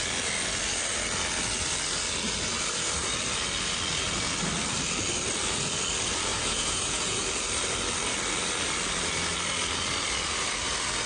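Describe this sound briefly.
Battery-powered animal clipper running steadily as it trims the hair of a cow's tail switch.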